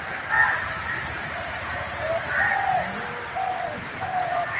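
Birds calling around the pond, short calls repeating about once a second.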